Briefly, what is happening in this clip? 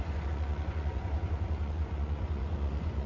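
The 510-horsepower PACCAR MX-13 diesel engine of a 2015 Peterbilt 579 idling steadily, heard from inside the cab as an even low drone.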